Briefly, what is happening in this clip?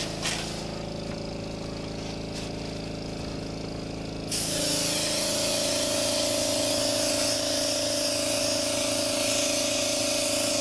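Airbrush spraying paint with a steady hiss over the hum of its small air compressor.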